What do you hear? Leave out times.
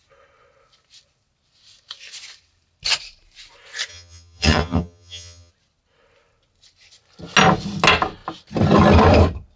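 Handling noise of a rusty steel spike bayonet and tools on a wooden workbench.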